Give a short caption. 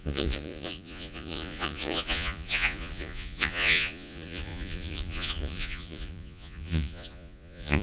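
Wooden spoon stirring and scooping through a bowl of chilli broth with meatballs and beef tendon: liquid sloshing and dripping, the spoon scraping and clicking against the bowl.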